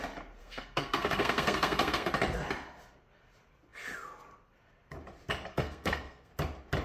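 Metal parts of a Mercury inline-six outboard's crankshaft assembly clattering as the reed-cage bearing carriers are turned by hand to line them up. A rapid rattle of metal clicks lasts about three seconds, then comes a run of about eight sharp knocks near the end.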